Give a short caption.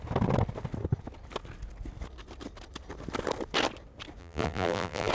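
Irregular clicks, knocks and clatter of hard plastic shell pieces being handled and fitted together, with bursts of rustling and crinkling from cardboard and paper.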